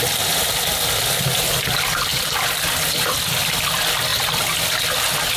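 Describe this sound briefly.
Cold tap water running steadily into a basin while salted young radish greens are rinsed in it by hand, with the odd light knock against the basin.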